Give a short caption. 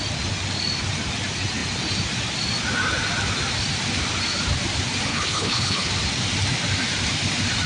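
Outdoor woodland ambience: a steady rustling hiss.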